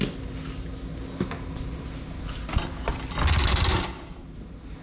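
Handling noises: scattered small clicks and knocks, and a loud rubbing rustle lasting about half a second past the middle.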